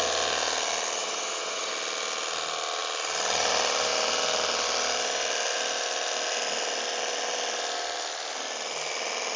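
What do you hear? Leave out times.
Cordless 48 V battery pressure washer running: its small electric pump motor whines steadily under the hiss of a low-pressure water spray hitting the car.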